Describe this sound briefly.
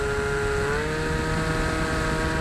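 Onboard sound of a radio-controlled model aircraft in flight.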